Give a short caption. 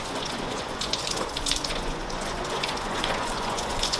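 Steady rain falling, with scattered sharp drops splashing close by.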